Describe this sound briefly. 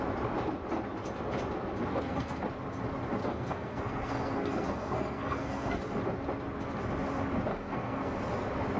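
Onboard running sound of a JR West 117 series 300-subseries electric train, heard inside motor car MoHa 116-312 between stations. Steady running noise with a low motor and gear hum, and wheels clicking over rail joints.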